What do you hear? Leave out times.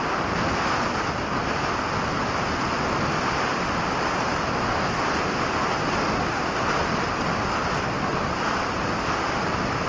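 Airflow rushing over the microphone of a camera mounted under a flying radio-controlled model plane's wing.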